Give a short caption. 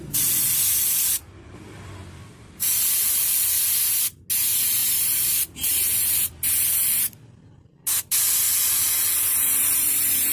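Air spray gun spraying a clear PU coat onto a motorcycle engine cover.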